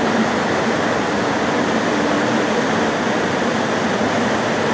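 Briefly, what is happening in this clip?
Industrial corn dryer running: a steady, even rush of air from its blowers with a faint low hum underneath.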